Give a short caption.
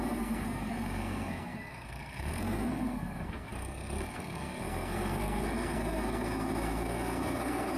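Mahindra SX90 backhoe loader's diesel engine working under load as the front bucket pushes soil. Its note rises and falls repeatedly as the operator revs and eases off. At times a reversing alarm beeps over it.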